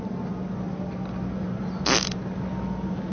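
A short, sharp fart sound about two seconds in, over a steady low hum.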